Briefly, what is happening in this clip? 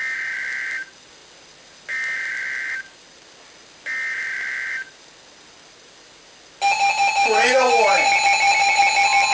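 Emergency Alert System activation on a weather radio.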